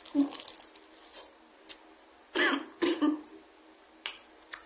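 Mouth noises of a person eating a burger: a bite, then chewing with a few sharp wet smacking clicks spread out, the loudest about two and a half seconds in.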